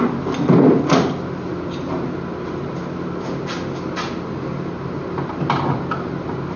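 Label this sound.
transfer case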